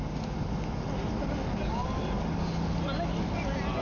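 Cabin noise of a Boeing 757-200 taxiing at low power: a steady low hum from the jet engines with a droning tone, and faint passenger voices in the cabin.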